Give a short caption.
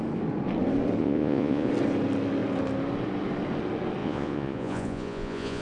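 Several Stadium Super Trucks' V8 engines racing as a pack, their pitch rising and falling again and again as the drivers rev and shift.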